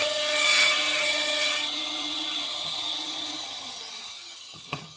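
DeWalt plunge router spinning down after routing a mortise: its steady whine fades and slowly drops in pitch, with a short knock near the end.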